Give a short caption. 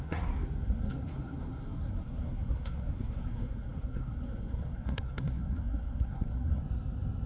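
Tram running, heard from inside the car.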